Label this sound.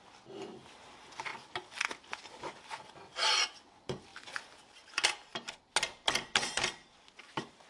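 hand tool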